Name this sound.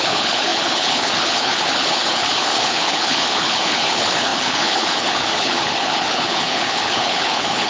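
firework fountain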